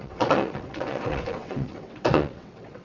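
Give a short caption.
Folded paper lottery tickets sliding and tumbling inside a hand-turned clear draw drum.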